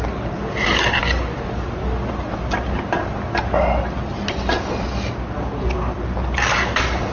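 Metal spoon clinking and scraping in an earthenware pot of soup while eating, with scattered sharp clicks and two louder noisy bursts, about a second in and near the end.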